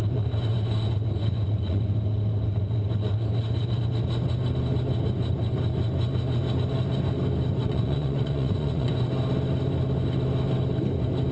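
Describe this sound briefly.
Figure 8 race car's engine heard from on board, running steadily at low speed with no hard revving.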